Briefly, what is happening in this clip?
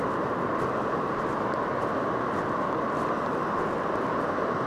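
Steady, unbroken roar of ocean surf washing onto a sandy beach.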